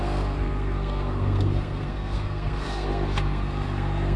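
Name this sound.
boat engine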